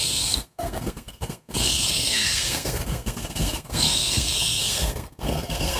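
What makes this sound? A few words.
paper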